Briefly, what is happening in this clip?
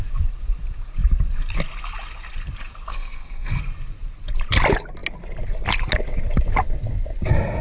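Sea water sloshing and splashing against a camera held at the waterline.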